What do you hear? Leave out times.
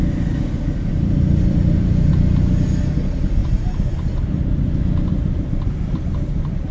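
Steady low rumble of a vehicle driving along a town street, heard from on board.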